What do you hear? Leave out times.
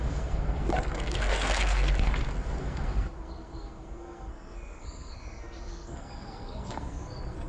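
A kayak paddle dipping and splashing in calm water.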